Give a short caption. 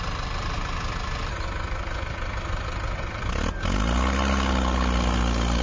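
Heavy diesel engine running loud and steady, its pitch rising and falling again and again as it is revved up and eased off.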